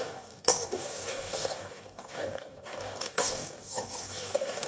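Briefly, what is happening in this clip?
A metal spoon stirring cashews, almonds and walnuts frying in ghee in a stainless-steel kadai: steady scraping and rattling of the nuts against the pan.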